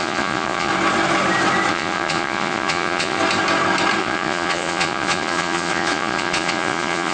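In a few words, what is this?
machine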